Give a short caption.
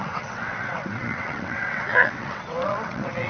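A flock of birds calling from the trees, many short, arched, overlapping calls throughout, with occasional dull thumps underneath.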